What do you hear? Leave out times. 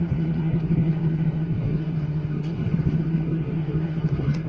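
Jet airliner's engines and airflow heard from inside the cabin during the landing roll: a loud, steady drone with a low hum and several high whining tones.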